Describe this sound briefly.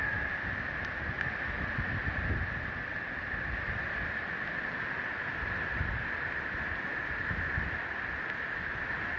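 Wind buffeting the microphone.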